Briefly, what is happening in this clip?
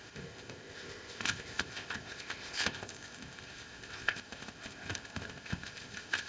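Irregular clicks and taps of a router's circuit board and plastic housing being handled and pressed together as the board is fitted back into the case.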